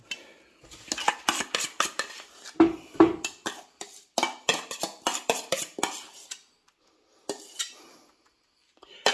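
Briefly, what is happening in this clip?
A spoon scraping and clinking against a stainless steel mixing bowl as thick creamy dressing is scraped out, in quick repeated strokes. The sound stops for a moment.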